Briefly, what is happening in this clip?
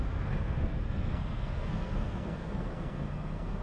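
Wind buffeting the dashcam microphone over the low rumble of a car driving on the road.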